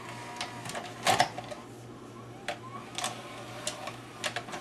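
The cassette loading mechanism of a Marantz MV8300 D-VHS deck (JVC-built) drawing in a tape and threading it. A faint motor whine sits over a steady low hum, with a string of irregular mechanical clicks and clunks as the transport goes through its load cycle.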